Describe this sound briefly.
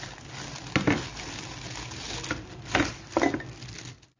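Toothbrush scrubbing rust off an old adjustable wrench in a wet plastic basin, a quick run of scratchy strokes, with the plastic-bag gloves crinkling and a few louder knocks.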